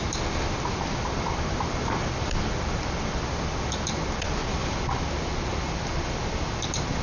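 Computer mouse clicks: a few scattered, short, sharp clicks, the two loudest about two and four seconds in, over a faint, quiet room background.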